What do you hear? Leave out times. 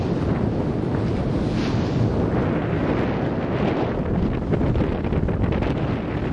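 Steady wind buffeting the microphone aboard a boat at sea, over the wash of water and the boat's running noise.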